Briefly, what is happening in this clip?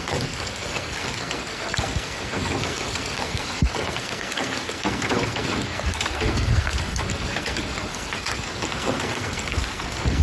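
Hail falling hard: a dense patter of small hailstones striking paving, plastic wheelie bins and plant pots.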